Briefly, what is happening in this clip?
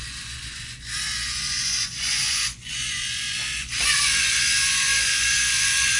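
LEGO Mindstorms EV3 robot's electric motors and plastic gears whirring as it drives.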